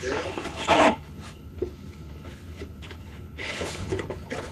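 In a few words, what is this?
cardboard sleeve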